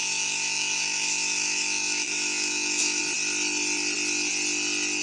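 Steady room tone: an even hiss with a faint hum, and one faint click about three seconds in.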